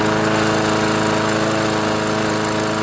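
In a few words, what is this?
lawn mower engine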